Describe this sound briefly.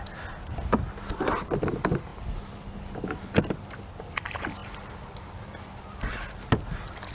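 Scattered knocks and bumps on a plastic fishing kayak and water splashing as a hooked bunker (Atlantic menhaden) is fought up beside it, over a steady low hum.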